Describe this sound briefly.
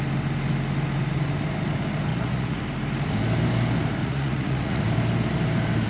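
Diesel engine of a Ferrari reach stacker running steadily while it holds a heavy load on its boom.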